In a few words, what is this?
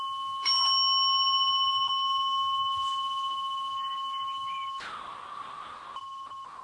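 bell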